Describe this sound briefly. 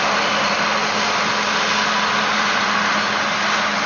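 Heavy diesel engines of a wheel loader and a semi-truck running steadily with a constant low hum as the loader tows the truck out of snow on a strap. The sound eases slightly over the last part.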